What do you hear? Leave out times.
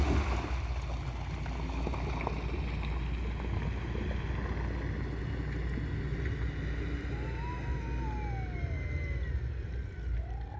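River water rushing and gurgling under a steady low rumble.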